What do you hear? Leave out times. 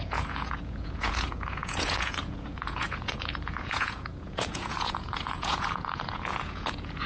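Footsteps crunching on a gravel-and-sand sandbar, one crunching step after another at a walking pace.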